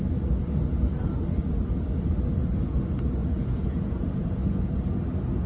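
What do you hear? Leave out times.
Sydney Trains Waratah A set electric train running at steady speed, heard from inside the carriage: an even, low rumble of wheels and running gear on the track, with a faint steady hum.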